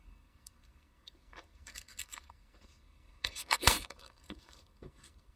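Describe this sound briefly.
Clear plastic packaging bag crinkling and rustling in short, irregular bursts as small compact cameras are handled on it, with scattered light clicks.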